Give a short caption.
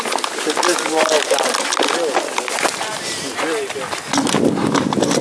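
Indistinct voices of several people talking in the background.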